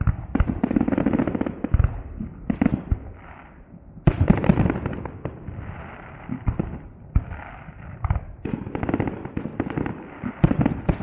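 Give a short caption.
Fireworks display: salute shells bursting in a dense, continuous barrage of sharp bangs and booms over a rumbling background, with a few slightly quieter stretches between the heaviest volleys.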